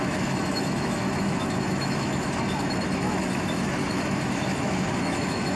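Heavy kingpost pile-installation machinery running steadily: a continuous low mechanical drone with a dense rattle, without separate hammer blows.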